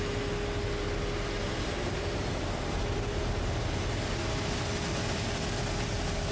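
Diesel engine and machinery of a Cat tracked asphalt paver running steadily: a constant, even mechanical noise with a low hum.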